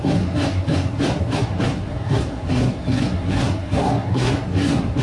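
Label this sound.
pencil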